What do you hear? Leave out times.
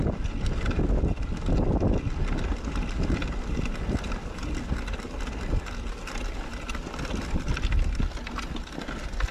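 Mountain bike being ridden on a trail: tyre noise and frequent knocks and rattles from the bike over uneven ground, with wind rumbling on the microphone.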